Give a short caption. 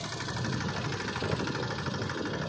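ACE Veer 20 mini tractor's diesel engine running steadily under load as it pulls a tined cultivator through a field, with a fast low pulsing and small swells in level.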